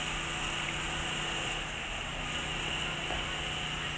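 Small portable generator engine running steadily at a constant pitch, likely powering the blower that keeps the inflatable elephant up.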